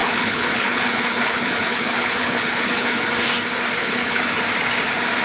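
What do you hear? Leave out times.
Borewell drilling rig running with its air compressor.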